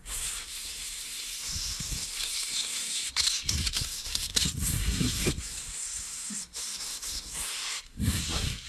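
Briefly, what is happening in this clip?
Aerosol spray paint can hissing in repeated short spurts, stopping and starting as outlines are sprayed. A few low rumbles come and go underneath.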